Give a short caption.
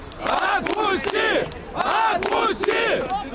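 A large crowd of protesters shouting together in a dense mass of voices.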